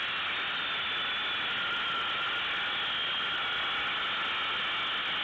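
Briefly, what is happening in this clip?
ATV engine running steadily under way on a woodland trail, heard close from on board the quad, its pitch wavering a little with the throttle.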